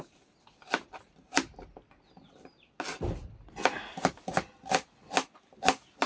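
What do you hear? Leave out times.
Knife chopping food on a cutting board.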